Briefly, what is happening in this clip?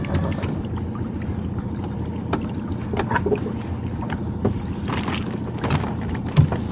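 A lobster pot being hauled up through the water beside a small boat: water sloshing around it, with scattered clicks and knocks from the rope and pot over a steady low hum from the boat.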